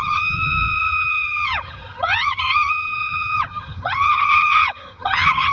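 A woman screaming during a bungee jump: four long, high-pitched held screams with short breaks for breath between them, over a low rumble.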